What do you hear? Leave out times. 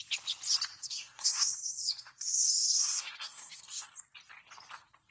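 Baby macaque's distress screams.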